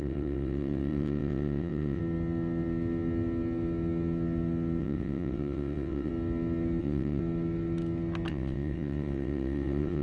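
Airliner jet engines droning steadily, heard inside the passenger cabin, with several steady hum tones over a low rush. A pair of brief clicks comes about two-thirds of the way through.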